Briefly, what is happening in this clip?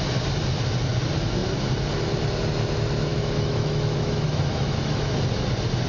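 Dodge Charger heard from inside the cabin while cruising on the highway: a steady low engine and road drone with tyre noise.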